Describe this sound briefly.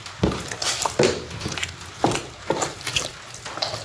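Wet slapping and squelching of freshly cleaned carapeba being shifted about by hand in a pile.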